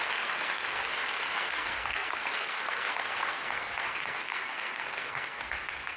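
Audience in a lecture hall applauding, the clapping thinning out and fading away near the end.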